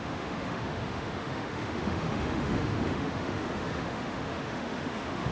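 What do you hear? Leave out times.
Ocean surf washing in over and around shoreline rocks.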